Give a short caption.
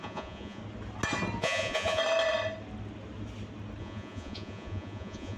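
Metal utensil knocking and clattering against a frying pan of hot oil.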